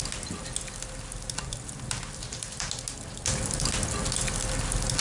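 Logs burning in a wood-burning stove, crackling with scattered sharp pops. The crackling grows busier, with a low rumble of flame, from about three seconds in.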